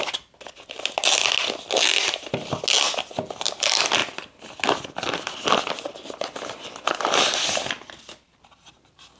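Plastic packaging being handled and unwrapped, crinkling and rustling on and off, falling quiet near the end.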